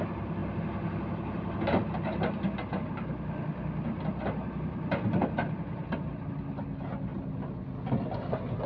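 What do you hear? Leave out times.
Heavy diesel earthmoving machinery (a Komatsu bulldozer and a 5-ton dump truck) running under work, with frequent sharp knocks and clanks.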